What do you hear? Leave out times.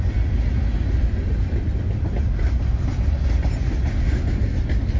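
Long gondola freight train's cars rolling past close by: a steady heavy rumble with wheels clicking over rail joints.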